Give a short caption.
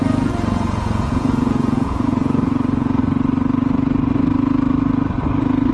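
Motorcycle engine running at a steady pitch under a low rumble, the note dipping briefly a few times.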